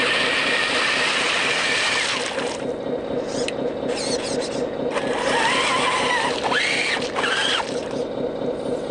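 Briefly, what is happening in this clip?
Electric motor and gears of a radio-controlled truck whining at a high, wavering pitch.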